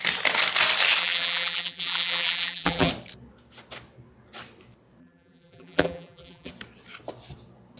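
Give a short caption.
A cardboard gift box for a hardware wallet is set down on a wooden desk with a knock.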